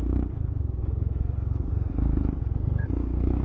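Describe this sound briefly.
Royal Enfield Himalayan's single-cylinder engine running at low speed on a bumpy dirt track.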